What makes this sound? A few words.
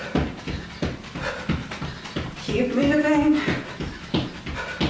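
footsteps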